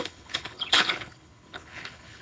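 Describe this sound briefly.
Pole-mounted pruning sickle being pulled against an oil palm frond, the fronds rustling and scraping in short strokes.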